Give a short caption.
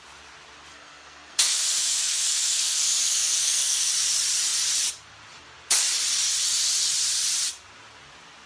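Air-fed paint spray gun spraying lacquer primer: loud hissing bursts of air and atomised finish, starting and stopping sharply as the trigger is pulled and released, about seven passes.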